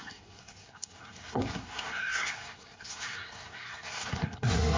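A young kitten mewing repeatedly, thin high-pitched mews that each rise and fall, about five in all. A sharp thump about one and a half seconds in, and a loud rush of noise near the end.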